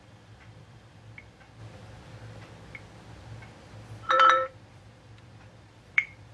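Samsung Galaxy S2 phone speaker playing a short preview tone about two-thirds of the way in as its volume sliders are dragged up, with a few faint clicks from the phone before and after.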